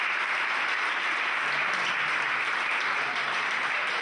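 An audience of seated people applauding steadily, a round of clapping for a newly introduced candidate.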